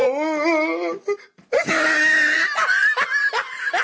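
Hard laughter: a wavering, trembling laugh for about a second, then after a short break a high-pitched squeal of a laugh that turns into quick, rhythmic ha-ha pulses, about four a second.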